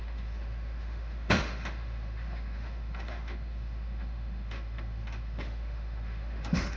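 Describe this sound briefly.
Hydraulic excavator's diesel engine running steadily while its Iwafuji log grapple works logs on a truck bed.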